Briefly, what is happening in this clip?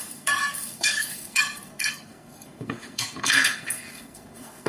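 Metal spoon scraping and tapping dry-roasted spices out of a frying pan into a stainless steel blender jar.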